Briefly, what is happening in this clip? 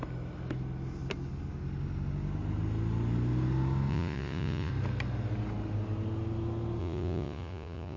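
Motorcycle engine accelerating out of a bend.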